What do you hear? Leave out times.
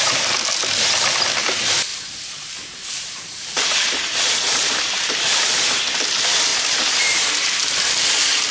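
Wooden kinetic sculpture running its loop: steel balls click against the stepped wooden blocks of a ball lifter.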